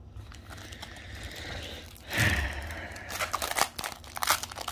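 Foil wrapper of a Pokémon TCG booster pack being handled and torn open by hand, with sharp crinkling that grows denser over the last couple of seconds.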